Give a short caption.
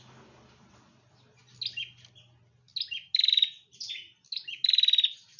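Female red-headed prenjak calling: sharp, high chirps given in quick runs of one to four notes, with pauses between the runs.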